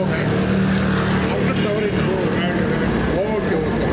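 Busy street ambience: passers-by talking over a steady engine hum from road traffic, with the hum fading out about halfway through.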